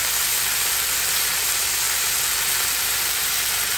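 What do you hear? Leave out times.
Pork slices and sliced green peppers sizzling steadily in oil in a frying pan, with a few scattered knocks of a spatula against the pan.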